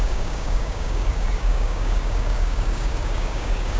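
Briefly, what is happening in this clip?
Wind buffeting the camera microphone outdoors.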